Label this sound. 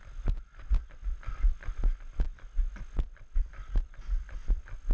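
footsteps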